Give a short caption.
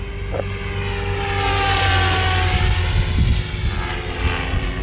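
Beam E5 electric radio-controlled helicopter in flight.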